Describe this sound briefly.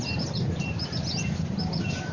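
Small birds chirping over and over.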